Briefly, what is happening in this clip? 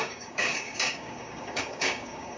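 A metal utensil knocks and scrapes against a frying pan as a cream sauce is stirred. The clatters come in short bursts.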